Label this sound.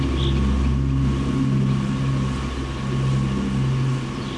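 birds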